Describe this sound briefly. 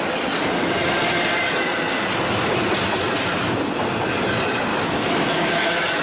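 Double-stack intermodal freight cars rolling by on steel rails, wheels clicking over the rail joints with a wavering high wheel squeal over the rumble.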